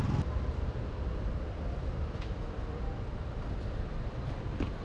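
Motor scooter moving slowly through city traffic: a steady low engine and road rumble, with a few faint clicks.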